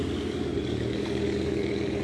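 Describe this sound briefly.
Several tuned high-performance cars revving their engines inside a large hangar.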